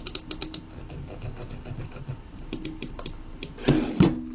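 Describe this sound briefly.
Rapid bursts of small mechanical clicks from a G-Wolves Skoll Mini gaming mouse.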